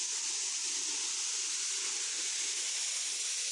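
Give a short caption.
Waterfall's falling water making a steady, unbroken rushing hiss.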